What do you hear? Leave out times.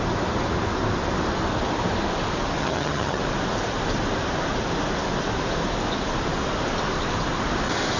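Steady rushing of river rapids and white water below a dam.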